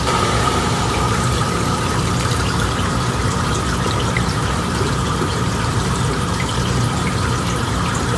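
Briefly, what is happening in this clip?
Aquarium filtration running: water trickling and bubbling over a steady low hum.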